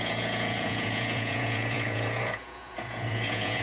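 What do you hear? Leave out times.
Half-inch spindle gouge taking rough cuts on a spinning alder blank on a wood lathe, with the lathe running throughout. Long cutting passes break off briefly several times.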